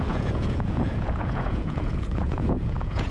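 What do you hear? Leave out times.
Wind buffeting the microphone of a mountain bike's point-of-view camera at speed downhill, over the rumble of knobby tyres on dirt and grass, with frequent short knocks and rattles as the bike goes over bumps.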